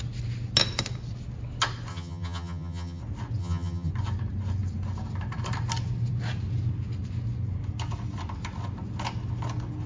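Scattered metallic clicks and clinks of hand tools and small parts as the ten-millimetre bolts and air-cleaner parts come off a Honda GX200 engine, the two sharpest about one and two seconds in, over a steady low background hum.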